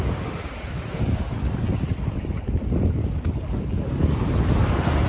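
Small sea waves washing onto a shallow sandy shore, with wind buffeting the microphone in a low rumble. A wash of surf swells near the end.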